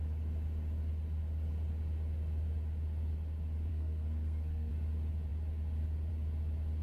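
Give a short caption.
Cessna 172's piston engine and propeller droning steadily in flight, a deep, even hum with a constant rush of noise over it.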